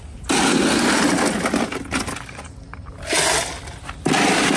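Ice cubes poured from a bag into a water-filled tank in a car's trunk, rattling and crunching in three pours: a long one near the start, a short one past the middle and another near the end.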